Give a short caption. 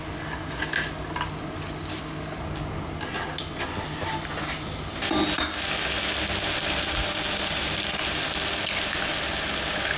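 Kitchen handling sounds of onion rings being laid in a nonstick frying pan and eggs being tapped, cracked and dropped into it.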